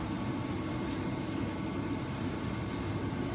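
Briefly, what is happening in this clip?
Steady hum and hiss of an idle industrial welding machine.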